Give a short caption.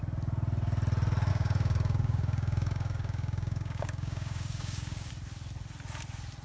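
A motor vehicle engine passing by.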